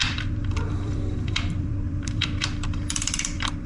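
Ratchet wrench clicking as the oil drain bolt is run back in: a few separate clicks, then a quick run of clicks near the end.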